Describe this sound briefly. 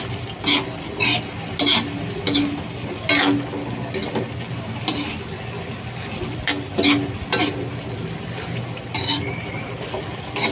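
Metal spatula scraping and clanking against an aluminium wok as vegetables are stir-fried, in irregular runs of sharp strokes, over a steady faint sizzle from the pan.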